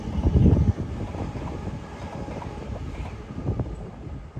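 Sydney Trains double-deck electric suburban train running past close by: a steady rumble of wheels on rail with intermittent clattering knocks, loudest about half a second in.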